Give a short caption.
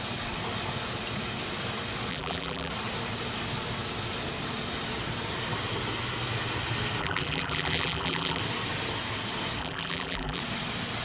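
Live-bait shrimp tank's pump and aerator running: a steady electric hum over rushing, bubbling water.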